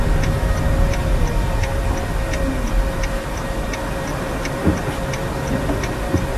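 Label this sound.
turn signal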